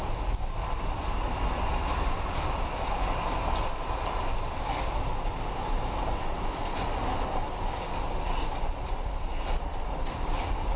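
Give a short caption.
Caio Apache Vip 2 city bus heard from the driver's seat while driving in heavy rain: a steady, loud running noise of engine and drivetrain rumble mixed with tyre hiss on the wet road.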